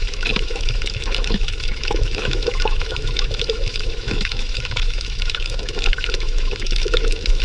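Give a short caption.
Water splashing at the surface.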